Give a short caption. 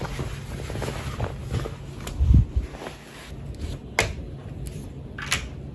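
Cloth rustling and handling noise as muslin cloths and bedding are gathered.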